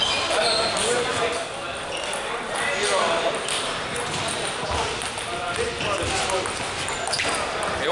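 Table tennis balls clicking sharply off paddles and tables in short taps, amid people talking in a large, echoing sports hall.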